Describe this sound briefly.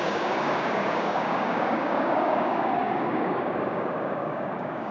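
Southwest Airlines Boeing 737 jet engines as the airliner passes low overhead on final approach, the sound sweeping down as it goes by. A loud, steady low rumble follows as it rolls out on the runway after landing.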